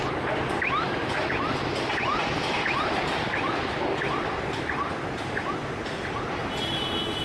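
Small birds chirping, many short rising chirps a few times a second, over the steady background noise of city traffic.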